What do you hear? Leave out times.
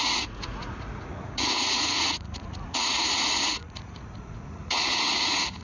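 FCD Mark IV spirit box sweeping.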